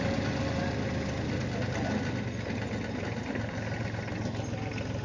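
Farm tractor engine running steadily as the tractor drives off, gradually fading.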